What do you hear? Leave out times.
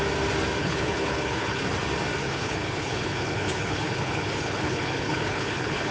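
Isuzu Erga Mio bus's inline-six diesel engine running steadily under way, heard from inside the cabin.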